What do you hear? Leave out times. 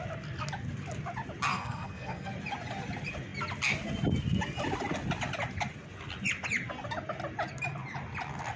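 A flock of rose-ringed parakeets feeding on dried corn cobs: short squawks and chatter over frequent sharp clicks of beaks cracking kernels, with a steady low hum underneath.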